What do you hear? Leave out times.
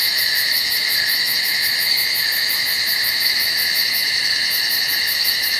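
Night insect chorus.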